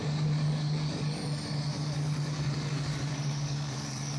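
Tuned diesel engine of a Super Sport class pulling tractor running flat out under load as it drags the weight sled, a steady deep drone with a faint high whistle slowly rising in pitch.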